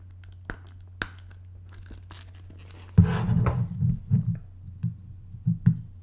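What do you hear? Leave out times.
Fingernails scratching and picking at the sticker seal on a clear plastic iPod box: small scattered clicks and scrapes.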